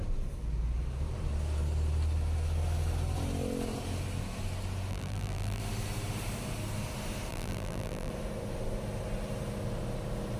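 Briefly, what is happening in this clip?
Truck engine running under load while driving, heard from inside the cab as a loud low drone that swells and eases with the throttle.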